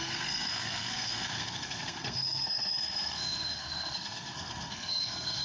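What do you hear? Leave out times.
Heavy tipper truck driving slowly over rough ground: diesel engine running steadily under road and body noise.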